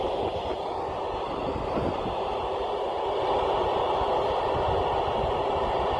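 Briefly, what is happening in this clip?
Steady hiss of FM static from a handheld ham transceiver's speaker, squelch open while tuned for the SO-50 satellite's downlink, with no clear signal coming through. Wind buffets the microphone with an irregular low rumble underneath.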